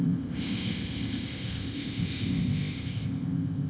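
A woman's slow breath through the nose, heard as a soft hiss that starts about half a second in and lasts nearly three seconds, over a faint low hum.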